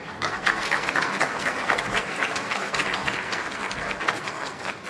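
Audience applause: many hands clapping, starting abruptly and easing off slightly toward the end.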